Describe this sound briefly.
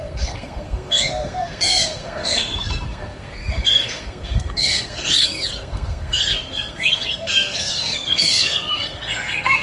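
Several birds chirping and calling throughout, with quick whistled glides and trills, over an intermittent low rumble.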